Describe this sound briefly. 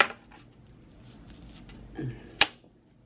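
Eating at the table.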